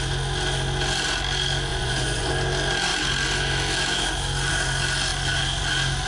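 Wen 3421 variable-speed mini wood lathe running steadily on its high setting while a hand chisel scrapes and cuts into the spinning wooden blank. The cutting noise swells several times as the chisel is pressed in, over the lathe motor's constant hum.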